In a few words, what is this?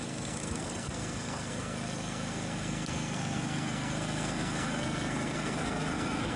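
engine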